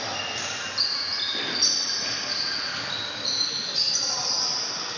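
Basketball shoes squeaking on a hardwood gym floor during play: many short, high squeals overlapping one another, with a couple of thuds about a half and one and a half seconds in.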